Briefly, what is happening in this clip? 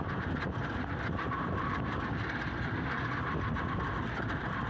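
Vehicle engine running steadily while moving, mixed with wind and road noise heard from an open-sided passenger cab.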